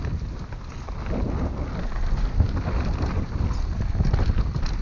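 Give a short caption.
Wind buffeting the microphone over the rumble of an Orbea Occam full-suspension mountain bike riding fast down a dirt trail, its tyres rolling over dirt and roots, with a few sharp clicks and knocks from the bike.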